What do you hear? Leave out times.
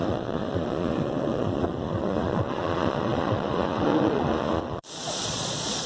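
Rushing water of a rocky stream pouring over stones, a steady loud rush.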